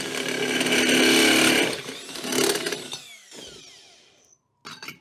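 Cordless drill driving a step drill bit through the bottom of a thick stainless steel bowl, the metal ringing loudly as the bit cuts. After a second short burst the drill spins down with a falling pitch about three seconds in, and a few light clicks follow near the end.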